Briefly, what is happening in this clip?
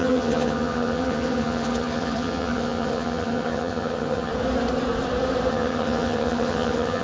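Bees buzzing in flight as they forage on the creeper's flowers.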